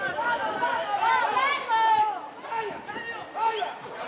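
Several voices shouting and calling over one another during football play: players and onlookers calling out as the ball is dribbled up the touchline.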